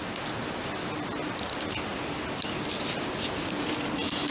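Light plastic clicks and taps of a Toshiba R830 laptop's plastic screen bezel being handled and set back over the display. There is a single sharp click about halfway through and a few quick clicks near the end.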